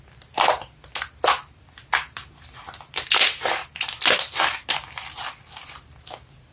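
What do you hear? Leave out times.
Glittery purple slime being squeezed and kneaded by hand, giving a run of sharp crackling pops and squelches.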